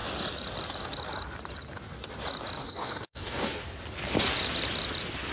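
Crickets chirping in runs of quick high pulses. The sound drops out for an instant partway through, and a single sharp click comes near the end.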